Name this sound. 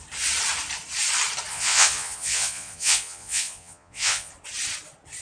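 floor scrubbing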